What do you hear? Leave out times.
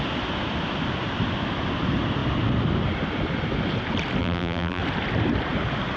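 Ocean surf breaking offshore and washing up a flat sandy beach, a steady rushing wash.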